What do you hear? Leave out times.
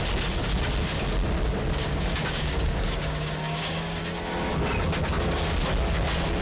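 Mitsubishi Lancer Evolution IX rally car's turbocharged four-cylinder engine heard from inside the cabin at full stage pace, loud throughout. The engine note climbs again and again, with short lifts between the climbs as it is shifted and driven through corners, over constant road and tyre noise.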